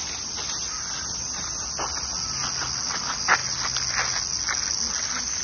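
Steady high-pitched chorus of insects in the trees, with a few short faint chirps in the second half.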